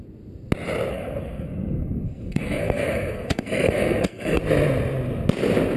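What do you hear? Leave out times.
Close handling noise on a gun-mounted action camera.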